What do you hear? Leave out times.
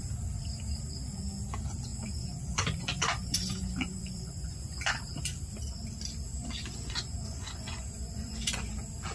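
Sparse light clicks and taps of utensils working in a mortar as papaya salad is mixed.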